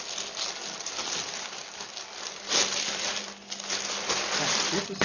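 Plastic mailer bag crinkling and rustling as it is handled and opened, with a sharp tap near the end.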